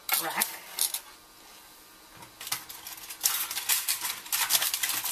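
Wire roasting rack clinking against a metal roasting pan as it is set down, a few sharp clinks, then a rapid rattle of clinks and scrapes from about two seconds in as it is shifted into place.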